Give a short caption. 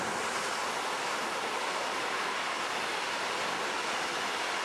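An electric-hauled passenger train passes with a high, steady wheel squeal.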